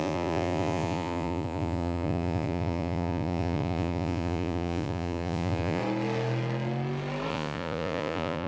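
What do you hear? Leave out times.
Drag race car engine held at steady high revs at the starting line.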